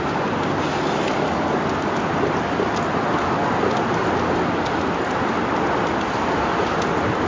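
Steady outdoor background hiss with faint, irregular high ticks scattered throughout.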